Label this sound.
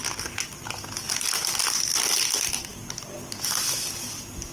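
plastic packaging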